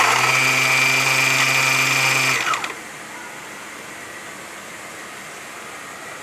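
Baratza Vario electric coffee grinder running steadily with a high whine, then its motor stopping about two and a half seconds in with a short falling whine as it spins down. A quieter steady hum remains afterwards.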